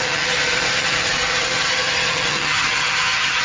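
Creality Falcon2 laser engraver running its frame: the stepper motors whine at one steady pitch as the laser head travels along the border of the work area, starting just after the beginning and stopping about two and a half seconds in. A steady background hum continues throughout.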